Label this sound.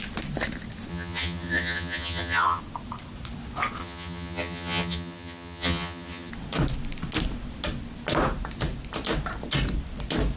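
slime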